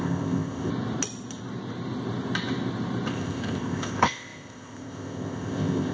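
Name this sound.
torque wrench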